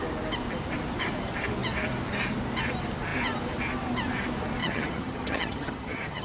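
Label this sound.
animal call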